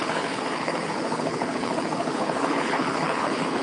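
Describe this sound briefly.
Steady engine noise mixed with outdoor wind noise.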